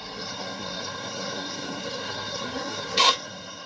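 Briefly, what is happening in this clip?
Road traffic at a curve.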